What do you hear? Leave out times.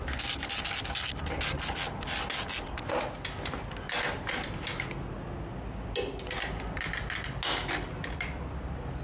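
Hand ratchet clicking in quick runs of strokes, with short pauses between runs, as screw-in diesel fuel injectors are run down into a 7.3 IDI cylinder head.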